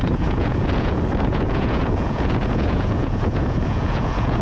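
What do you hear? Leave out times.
Steady wind rush buffeting the microphone on a moving express train, over the even rumble of the coach running along the track.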